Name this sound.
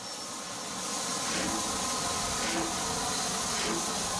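steam locomotive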